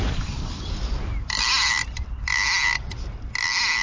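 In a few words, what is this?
fishing reel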